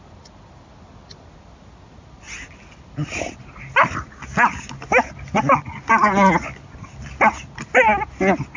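A dog digging in sand, letting out a run of short excited yips and whines that bend up and down. They start about two and a half seconds in, just after a few scratchy bursts of its paws in the sand.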